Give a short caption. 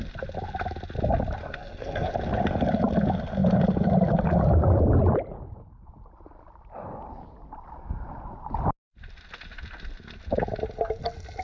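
Underwater sound picked up by a diver's camera in a waterproof housing.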